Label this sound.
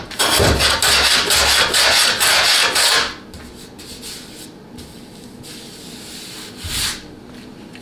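hand plane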